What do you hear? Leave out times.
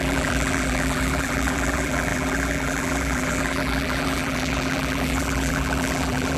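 Allis-Chalmers D19 tractor engine running at a steady speed through its tall straight exhaust stack, held on a dynamometer. The pitch does not rise or fall.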